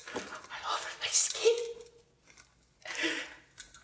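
A man's wordless vocal sounds: several short breathy, hissing bursts, with a pause of about a second in the middle.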